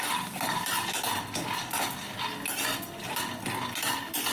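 Metal spoon stirring raw peanuts around a pan with a little oil: irregular scraping of the spoon on the pan and the clatter of nuts tumbling, several strokes a second.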